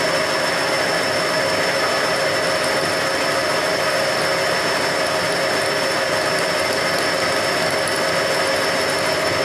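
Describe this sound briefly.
Capstan lathe running with its drill bit feeding down into a metal workpiece: a steady machine hum with a thin, high, steady whine above it.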